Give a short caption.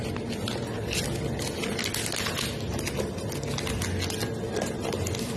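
Clear plastic sheet protectors crinkling and crackling as a hand leafs through them, in many small irregular crackles, over a steady low background hum.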